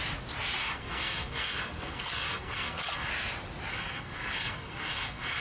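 Microfiber towel rubbing across a car's painted door panel in repeated wiping strokes, about two a second. A single sharp click about two and a half seconds in.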